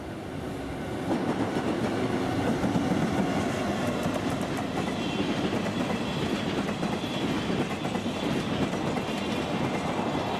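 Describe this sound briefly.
A freight train hauled by an EF65 electric locomotive rolls past: a steady rumble with wheels clicking over the rail joints.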